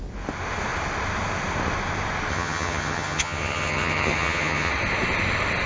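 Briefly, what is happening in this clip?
A sharp click as the cigar is cut.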